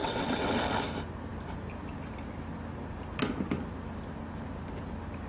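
Seafood noodles slurped loudly off chopsticks for about a second, then a few short clinks and knocks as the bowl and utensils are set down on the table.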